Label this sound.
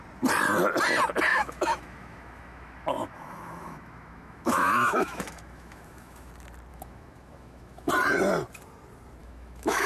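cough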